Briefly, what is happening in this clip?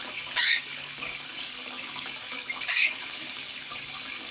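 Bathroom sink tap running steadily into a basin of water.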